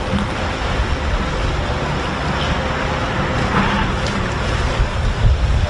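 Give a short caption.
Choppy sea washing in, with wind gusting across the microphone; a few sharp thumps stand out.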